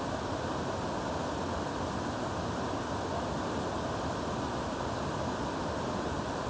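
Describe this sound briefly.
A tall, multi-tiered waterfall cascading over rock ledges: a steady, unbroken rush of falling water, deep and even, with no breaks or changes.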